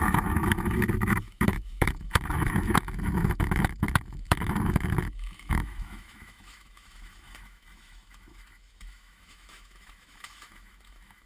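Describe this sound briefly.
Hockey stick blade and skates scraping and knocking over rough ice, heard through a camera mounted on the stick.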